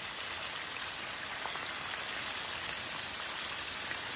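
Breaded chicken pieces deep-frying in a pan of hot oil, making a steady, even sizzle.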